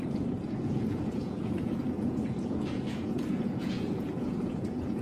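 Ariston dishwasher running its test programme: water rushing and splashing steadily inside the tub, with a few sharper splashes.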